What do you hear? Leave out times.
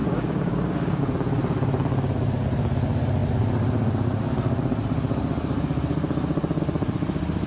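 Fast, muddy river water rushing through rapids and pouring into a narrow rock gorge: a loud, deep, steady rush.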